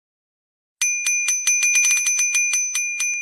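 A bicycle bell rung rapidly, a quick run of about fifteen dings starting about a second in, then its ring fading away.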